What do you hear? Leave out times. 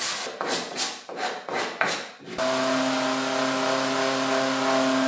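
Hand-sanding strokes rubbing along a plywood frame's edge, uneven and fairly quiet.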